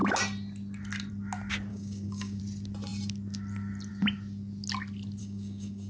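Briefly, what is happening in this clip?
Small clay cups and pots being washed by hand in a steel basin of water: water sloshing and dripping, with scattered clinks and knocks of the clay against the metal basin.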